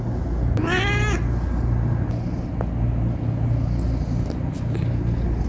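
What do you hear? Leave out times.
Persian cat purring steadily.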